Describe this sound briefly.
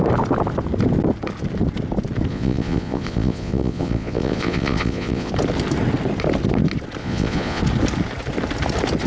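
Mountain bike rattling and clattering down a rocky trail, tyres crunching over loose stones with many sharp knocks from the bumps, and some wind noise on the microphone.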